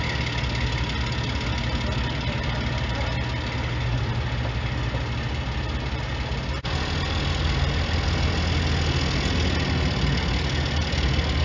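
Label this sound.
crane engine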